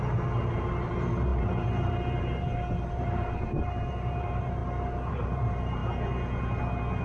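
Liebherr LTM1230-5.1 mobile crane's diesel engine running steadily, a constant low rumble with a steady whine over it.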